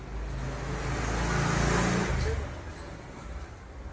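A road vehicle passing by, swelling to its loudest about two seconds in and then fading away.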